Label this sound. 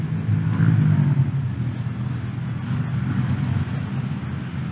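traffic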